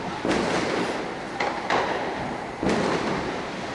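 Aerial firework shells bursting: a series of sharp booms about a second apart, each trailing off in an echoing rumble.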